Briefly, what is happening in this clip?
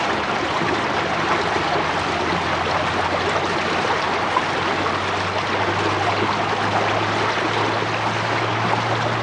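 Steady rushing of a snowmelt stream.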